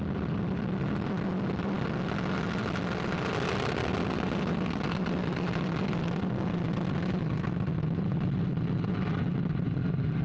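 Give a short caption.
Vega rocket's P80 solid-fuel first-stage motor firing at liftoff and climbing away.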